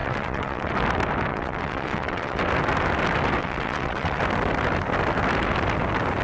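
Steady, loud rush of sea wind buffeting the microphone, with no distinct pops or whistles.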